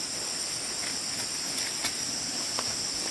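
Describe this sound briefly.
Steady high-pitched chorus of insects, an unbroken shrill chirring.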